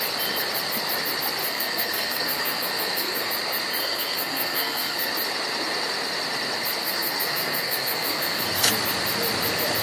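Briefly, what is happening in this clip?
Steady insect chorus: a continuous high buzzing drone with a fast, even pulsing shimmer on top.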